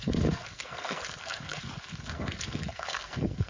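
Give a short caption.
Bare feet and hands squelching and splashing in shallow muddy water.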